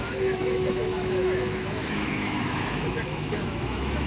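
Heavy diesel cargo truck running close by, a steady low rumble, with road noise and faint voices over it. A held tone sounds in the first half.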